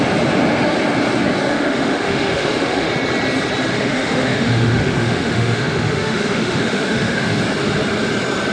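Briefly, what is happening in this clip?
Boeing 777 jet engines running at taxi power, a steady loud rush with a faint whine that slowly shifts in pitch as the airliner rolls past.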